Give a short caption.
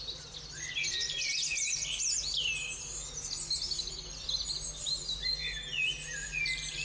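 A chorus of songbirds singing and chirping at once: many quick high chirps and trills overlapping without a break, over a faint steady low hum.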